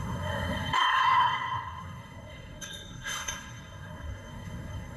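Pet dog giving one sharp, high-pitched bark about a second in, followed by a few faint clicks.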